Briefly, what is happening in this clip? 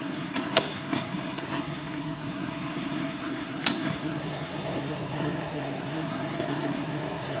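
Hitachi Zaxis 200-5G excavator's diesel engine running steadily with a held hydraulic whine, broken by a few sharp knocks.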